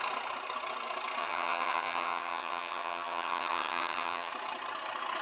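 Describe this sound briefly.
Sound decoder in a model Class 37 diesel locomotive playing its recorded diesel engine sound through the model's small speaker as it runs. The sound is thin.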